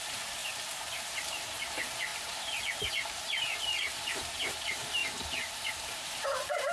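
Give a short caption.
Chicken frying in a wok over a wood fire, a steady sizzle, with a metal ladle knocking and scraping in the pan as it is stirred.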